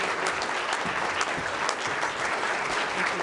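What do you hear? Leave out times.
Audience applauding steadily: many hands clapping at once, after a speaker's closing thanks.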